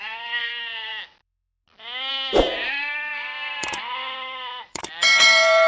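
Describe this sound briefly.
Several sheep bleating in long, overlapping calls, one after another with short pauses.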